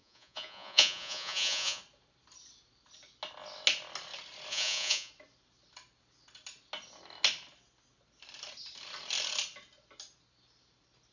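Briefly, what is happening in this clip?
Circular sock machine being cranked back and forth.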